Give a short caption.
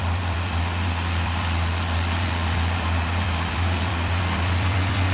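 Tractor diesel engines working steadily under load as they pull reversible ploughs through the soil. They grow louder as the tractors come closer, and a thin high whine sits over the engine drone.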